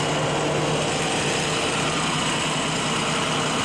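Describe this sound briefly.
A Ford ambulance idling, its engine running steadily at a constant pitch.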